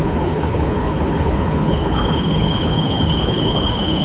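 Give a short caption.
Milan Metro ATM 900 series 'Meneghino' electric train slowing to a stop, the whine of its traction motors falling in pitch over the rumble of the wheels.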